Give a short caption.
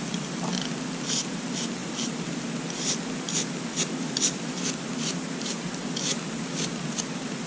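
Small irregular clicks and scratches of manicure work on long natural fingernails, over a steady low hum.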